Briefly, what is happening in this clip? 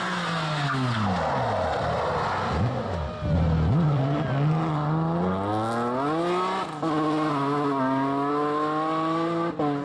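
Several rally car engines revving hard, the pitch climbing through the gears and dropping sharply as the drivers lift off and brake, one car after another.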